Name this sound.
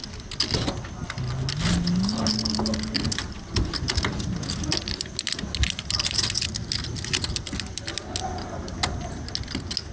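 poker chips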